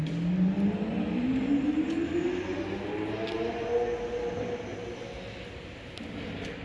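Lamborghini Aventador S's V12 engine accelerating away, its pitch climbing steadily for about four seconds, then levelling off and fading.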